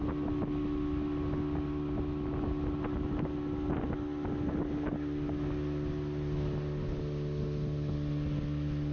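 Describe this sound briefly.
Boat engine running at a steady speed while underway, with scattered knocks and thumps.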